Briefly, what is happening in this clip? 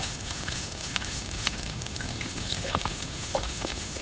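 Creek water pumped through a hose trickling into a soft plastic water-filter bag, with many small splashing ticks.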